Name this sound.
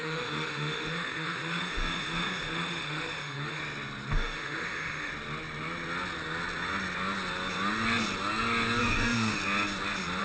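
snowmobile engine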